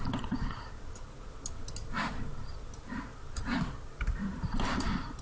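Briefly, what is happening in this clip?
Computer keyboard keys clicking at an irregular pace, with the odd low thud.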